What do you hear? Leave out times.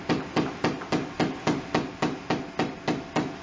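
March riflescope being struck repeatedly on an iron stand in a shock-resistance test.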